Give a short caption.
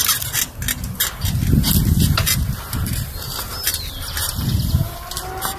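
Handheld-camera noise outdoors: scattered clicks and rustles.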